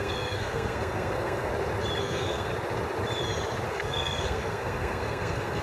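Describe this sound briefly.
Case 590 Super L backhoe loader's diesel engine running steadily, with short high chirps now and then over the engine noise.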